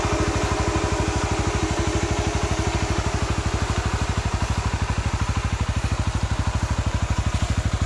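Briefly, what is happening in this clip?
CFMOTO X520 ATV's single-cylinder four-stroke engine idling steadily in neutral.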